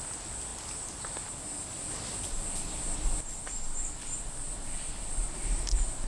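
Insects chirring in a steady high-pitched drone. A low rumble joins about two and a half seconds in and grows louder toward the end.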